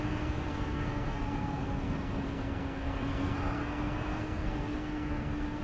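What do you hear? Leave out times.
Yamaha YZF-R6 inline-four engine running at freeway cruising speed. It holds a steady note that rises and dips a little with small throttle changes, under heavy low wind rumble on the microphone.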